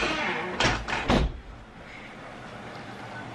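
Two sharp thumps about half a second apart, a little over half a second in, the second one louder, after the tail of a laugh.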